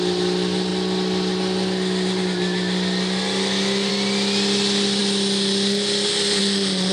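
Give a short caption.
Turbocharged Pro Stock diesel Dodge pickup pulling a sled under full load.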